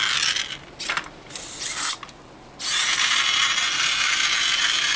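Small hobby robot's gear motors whirring and grinding, in a few short spurts and then one steady run of about three seconds that stops just before the end.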